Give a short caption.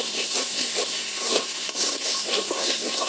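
Metal spatula scraping and stirring a fish-and-onion mash around a steel wok over the heat, with the oil sizzling steadily underneath.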